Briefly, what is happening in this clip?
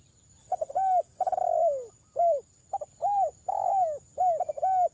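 Spotted dove cooing: phrases of several short, arched coos.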